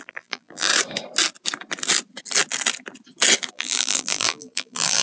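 Sticker packet wrapper crinkling and tearing as it is pulled open by hand, a string of short irregular rustles with a few louder rips, the loudest near the end.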